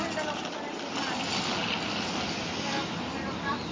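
Street ambience: a steady hum of traffic with brief, faint voices, and a short high-pitched call right at the start.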